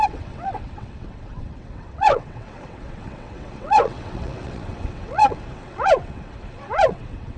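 Dog barking: seven short, high barks, each rising and falling in pitch, at irregular gaps of a second or two, over the steady wash of small waves breaking on the shore.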